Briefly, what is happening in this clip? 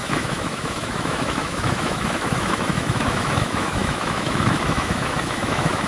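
Motorcycle running steadily on the move, its engine mixed with a constant rush of wind and road noise.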